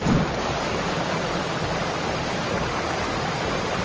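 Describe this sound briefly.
Steady rushing of a river's water, a constant loud noise that drowns out voices.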